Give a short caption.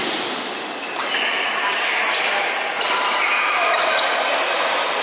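Badminton rally: several sharp strikes of racket on shuttlecock, echoing in a large hall, with players' voices mixed in.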